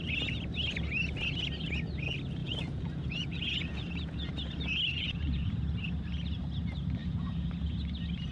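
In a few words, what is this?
duckling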